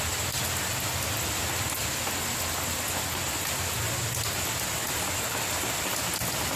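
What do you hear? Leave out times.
Light rain falling, the drops ticking faintly over a steady hiss, as the shower eases and nearly stops.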